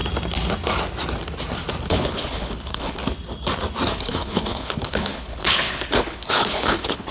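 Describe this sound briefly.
Cardboard shipping package being opened by hand: its paper and plastic wrapping tearing and crinkling, with cardboard scraping and knocking, in irregular bursts.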